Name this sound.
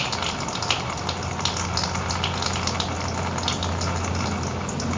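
draining water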